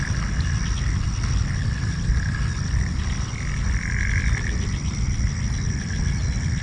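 A frog trilling steadily, rising and falling a little and swelling about halfway through, over a low rumble of wind on the microphone.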